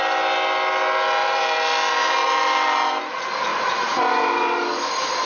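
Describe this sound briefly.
Freight locomotive horn sounding a chord.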